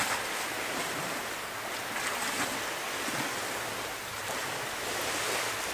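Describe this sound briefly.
Choppy lake water lapping and washing against a concrete pier, mixed with wind on the microphone. A few louder swells rise out of it.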